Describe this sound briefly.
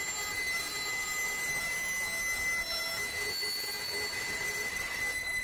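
Freight cars of a mixed freight train rolling past on a curved wye track, their wheel flanges squealing in several steady high-pitched tones.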